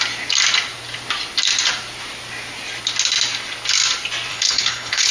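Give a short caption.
Ratchet handle clicking in short strokes as a 1/8-inch NPT thread tap is turned in a drilled hole in a cast exhaust manifold.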